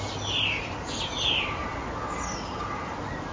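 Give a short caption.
Several birds chirping and calling in short, quick phrases over a steady outdoor background hiss.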